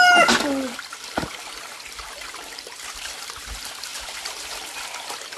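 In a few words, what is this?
rooster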